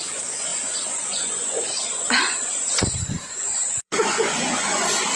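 Steady high-pitched insect chorus of summer, with a brief low rumble about three seconds in; the sound drops out for an instant just after four seconds.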